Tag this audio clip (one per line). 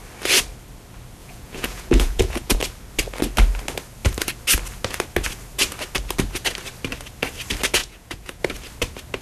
dancing
percussive
hard-surface
bare-feet
Feet